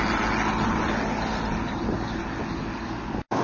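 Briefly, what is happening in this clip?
Decorated Isuzu buses' diesel engines running as they drive past, with road traffic noise around them.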